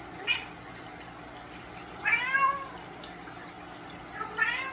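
Three short pitched animal calls, each rising then falling in pitch, the middle one the longest, over a steady faint background hiss.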